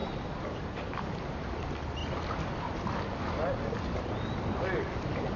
紅頭村, Ponso no Tao - Small pier
Small pier
Zoom H2n MS +XY